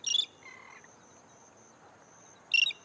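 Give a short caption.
Royal terns calling: five short, harsh, high calls at uneven intervals, over a faint steady high-pitched buzz.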